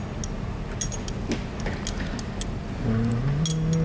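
Metal pieces of a hand-held wire disentanglement puzzle clicking and clinking against each other, a dozen or so light taps. About three seconds in, a low steady hum from a man's voice starts and steps up in pitch.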